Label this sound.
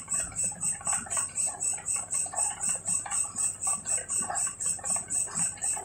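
insect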